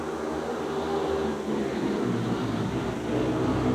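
Several speedway bikes racing together, their single-cylinder engines making a steady, overlapping mix of engine notes that grows slightly louder toward the end.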